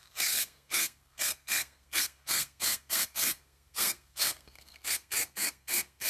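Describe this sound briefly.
Angle grinder cutting away the corner of a steel bracket.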